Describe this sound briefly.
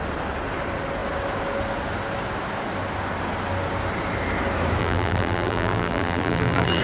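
Busy city road traffic with double-decker buses and cars running past.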